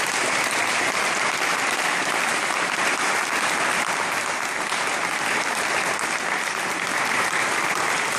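A large audience applauding steadily, many hands clapping at once, as the talk ends.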